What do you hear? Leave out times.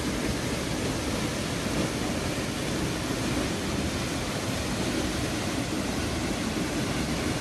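Waterfall pouring down a rock face into a pool: a steady, even rush of water.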